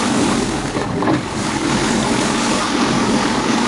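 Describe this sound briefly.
Motor-driven paint mixer running steadily, its vertical shaft churning distemper slurry in a round mixing tank with a low, even drone.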